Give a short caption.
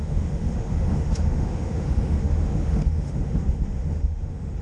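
Wind buffeting the microphone of a camera riding on a moving road bicycle: a steady, fluttering low rumble with tyre hiss, and a couple of faint clicks.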